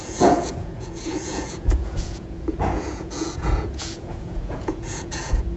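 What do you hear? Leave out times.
Wooden pencil drawing small circles on paper: a run of short, irregular strokes.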